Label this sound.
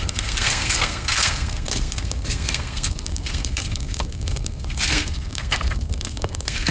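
rooster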